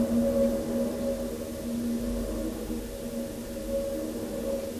selva, calle de ses escoles, wind in the cellar
morning wind in the cellar of a house
soundmap international: social ambiences/ listen to the people in & outdoor topographic field recordings
7 August 2009, ~17:00